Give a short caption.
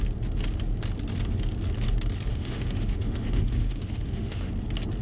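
Car cabin while driving on a rain-soaked road: a steady low rumble of tyres on wet pavement and engine, with many sharp, irregular ticks of rain striking the windshield.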